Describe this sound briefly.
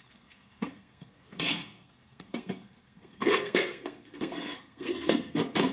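Dishes clinking and clattering.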